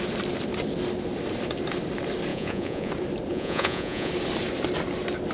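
Rustling of a nylon jacket and backpack, with scattered clicks and knocks of buckles and gear, as a backpack is swung off the shoulders and hung on a tree branch; a few footsteps shift in the snow.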